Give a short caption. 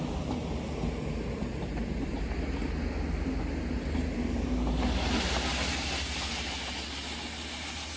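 A Network Rail multi-purpose vehicle working as a rail head treatment train runs past, its diesel engine and wheels on the rails loudest as it goes by. After a cut, a Class 175 diesel multiple unit's engine idles with a steady low hum.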